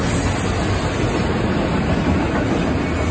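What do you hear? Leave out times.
CSX autorack freight cars rolling past on curved track, with a steady rumble of wheels on rail.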